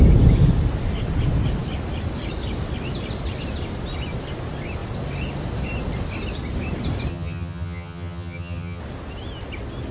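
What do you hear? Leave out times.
Outdoor background ambience: steady noise with many short, repeated high chirping trills.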